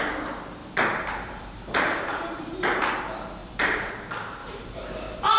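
Table tennis rally: the ball clicks off paddle and table in quick pairs, about one exchange a second. Near the end a person's voice cries out, falling in pitch, louder than the clicks.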